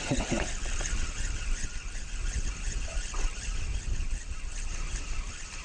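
Wind rumbling on the microphone over small waves on open water, while a spinning reel is cranked in on a hooked crucian carp.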